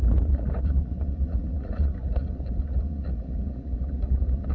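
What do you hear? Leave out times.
Low rumble and rattling of a wheelchair rolling over rough tarmac, picked up through a camera mounted on the chair, with wind on the microphone. Frequent small knocks and clicks from the chair's vibration sound over a faint steady hum.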